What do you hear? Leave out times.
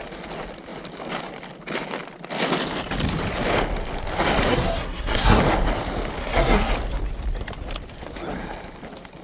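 A camouflage tarp being unfolded and handled.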